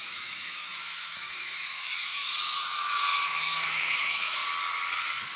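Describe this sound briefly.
Jouef model train locomotive running laps on its track, its freshly serviced small electric motor and gears whirring with a light rattle of wheels on the rails.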